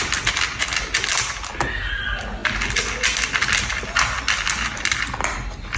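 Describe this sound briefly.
Kittens' claws clicking and scratching in rapid, irregular patters as two kittens scramble and play-fight on the carpeted base of a cat tree and onto a hard floor.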